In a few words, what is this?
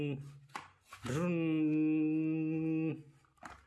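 human voice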